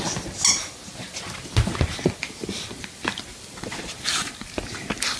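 Yorkshire terrier biting and shaking a rubber bird toy, with scattered soft knocks and rustles. One short high squeak about half a second in.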